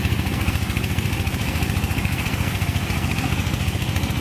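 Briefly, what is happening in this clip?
An engine running steadily with a fast, even low rumble, over the rushing hiss of water jetting from hoses onto sand.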